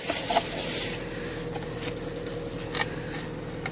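Cardboard box rustling and scraping as a cast stone paw-print memorial is slid out of it, strongest in the first second, followed by a few light knocks as it is handled.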